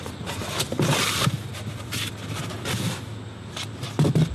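Cardboard packing inserts being pulled out of a large engine box: irregular rustling and scraping of cardboard, loudest about a second in, with a few knocks and a thump near the end.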